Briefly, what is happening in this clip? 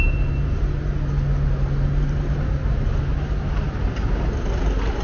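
Busy town-street traffic noise.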